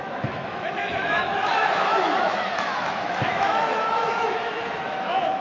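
Arena crowd shouting and cheering at a kickboxing exchange, many voices swelling about half a second in and dying down near the end. A few sharp thuds of blows landing cut through it.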